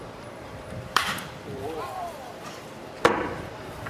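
Two sharp smacks of a baseball about two seconds apart in live batting practice, the second one louder, with a short shouted call between them.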